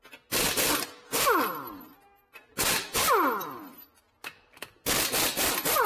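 Impact wrench hammering lug nuts loose, in several short bursts a second or two apart, each ending in a falling whine as the wrench spins the nut off and winds down.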